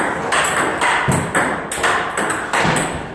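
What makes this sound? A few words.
table tennis ball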